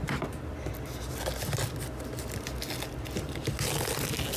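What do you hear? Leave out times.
Plastic shrink wrap being picked at, torn and peeled off a cardboard box: scattered scratches and clicks.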